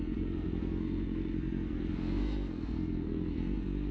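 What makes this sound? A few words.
motorcycle engine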